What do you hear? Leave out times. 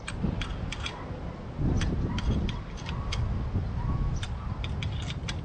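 Scattered light metallic clicks and ticks of a hex key working the clamp bolts on a lightning arrester's mounting bracket.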